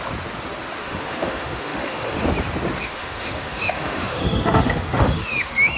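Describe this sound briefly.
Small wind-driven waves lapping and splashing on a sandy lake shore, with wind buffeting the microphone.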